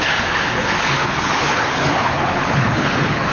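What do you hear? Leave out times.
Sound of an ice hockey game in an indoor rink: spectators' voices and calls over a steady wash of arena noise, broken by sharp clacks and scrapes of sticks, puck and skates on the ice.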